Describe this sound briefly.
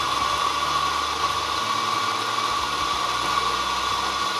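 Electric coffee grinder grinding coffee beans for espresso.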